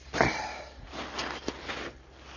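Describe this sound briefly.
Small birds chirping faintly over a steady low hum.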